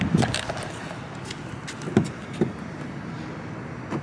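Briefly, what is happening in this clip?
Steady outdoor background noise with scattered soft knocks and rustles from a hand-held camera being carried while walking.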